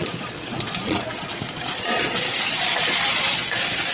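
Radish sticks sizzling in hot sesame oil in a clay kadai while a wooden spatula stirs them, scraping and knocking on the clay. One sharp knock comes about two seconds in, and the sizzle is fuller after it.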